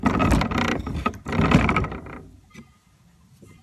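Handling noise from a large drone with a heavy spotlight mounted under it being set down on a table: two loud bursts of knocking and scraping in the first two seconds, then quieter.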